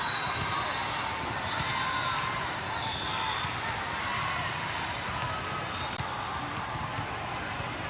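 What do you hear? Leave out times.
Din of a large hall full of volleyball courts: a steady babble of many overlapping voices, with volleyballs being hit and bouncing on the floor. A few short high squeaks cut through now and then.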